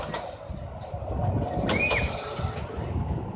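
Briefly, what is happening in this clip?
5-inch gauge ride-on miniature railway train running along its track: a steady rumble of wheels on the rails with irregular clicks and knocks over the rail joints.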